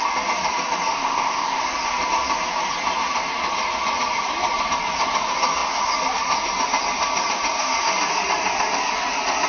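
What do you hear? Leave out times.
Large sawmill band saw running and ripping a thick timber slab into planks.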